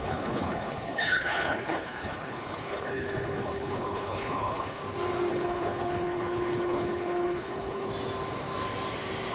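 Car-body assembly line running: steady machinery noise with whines from industrial robot motors as the arms move, holding different pitches for a second or two at a time. A brief clatter comes about a second in.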